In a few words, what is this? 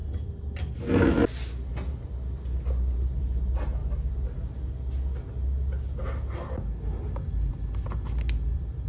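water dispenser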